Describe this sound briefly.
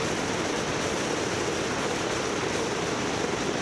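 Steady, unchanging noise of a moving vehicle on the road: tyre and wind rush with engine hum.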